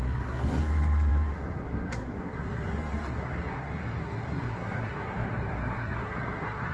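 Road traffic: a vehicle's low rumble passes and fades in the first second and a half, then a steady hiss of traffic noise, with one short click about two seconds in.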